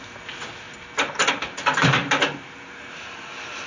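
Microwave oven door being opened: a cluster of sharp clicks and knocks from the latch and door, starting about a second in and lasting about a second and a half.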